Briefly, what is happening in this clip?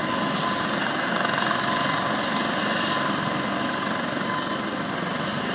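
Eurocopter AS365 Dauphin II helicopter's twin turboshaft engines and rotors running on the ground before takeoff. A loud, steady turbine whine over a dense rush of rotor and exhaust noise.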